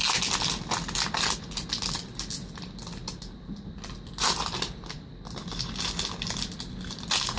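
Foil trading-card booster pack wrappers crinkling and tearing as packs are handled and opened by hand, in short crackly spells, loudest at the start, about four seconds in, and near the end.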